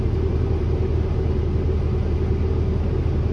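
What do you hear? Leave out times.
Cabin sound of an Orion hybrid-electric city bus under way: a steady low drive drone with a pitched hum.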